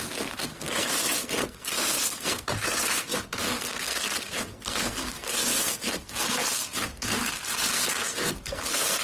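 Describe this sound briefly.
Pink foam-bead slime (floam) squeezed and kneaded by hand, giving a dense, continuous crunching crackle as the beads pop and rub.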